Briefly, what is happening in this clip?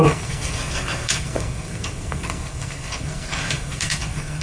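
Hardcover picture book handled and a page turned: faint, scattered paper rustles and a few light taps with quiet in between.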